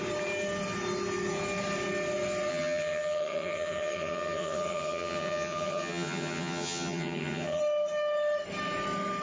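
Nesting CNC router spindle whining with a steady high tone as the bit cuts through a wood panel, over the rough noise of the cut. The whine breaks off for about a second and a half past the middle and then comes back.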